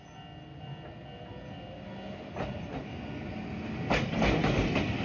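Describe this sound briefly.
Toyama Chiho Railway 10030-series electric train approaching and passing close by, growing steadily louder.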